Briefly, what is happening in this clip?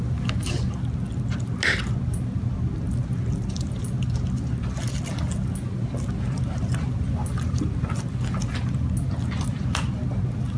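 Boning knife cutting and scraping through raw chicken leg meat on a plastic cutting board: soft wet squishes and faint scattered clicks.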